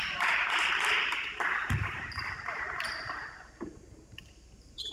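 A basketball bouncing on a hardwood gym floor, with a dull thud about two seconds in and another near four seconds. A rush of noise covers the first three seconds.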